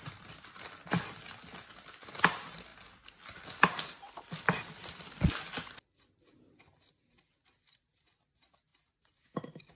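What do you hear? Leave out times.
Kitchen knife slicing a block of cheese on paper wrapping.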